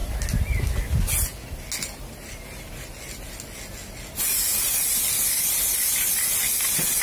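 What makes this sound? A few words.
spray paint can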